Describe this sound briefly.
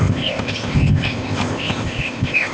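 Small birds chirping in short, repeated calls, over soft low thumps and rustling of a hand kneading dry bran-and-flour bait mix on a plastic sack.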